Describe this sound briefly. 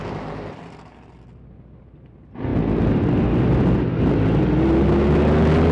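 8000 hp drag boat engines running flat out on three passes, each cut in abruptly. The engine pitch climbs hard.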